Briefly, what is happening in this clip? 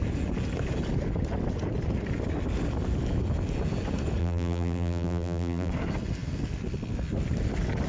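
Mountain bike rolling fast down a dirt singletrack: steady tyre roar on the trail and bike chatter, heavily mixed with wind rushing over the camera's microphone.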